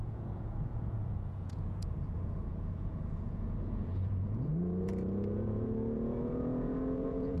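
BMW M2's turbocharged straight-six, heard from inside the cabin, cruising at low revs. About four seconds in, the dual-clutch gearbox kicks down from sixth to third and the engine revs rise sharply, then keep climbing under hard acceleration. The engine eases off briefly just before the end.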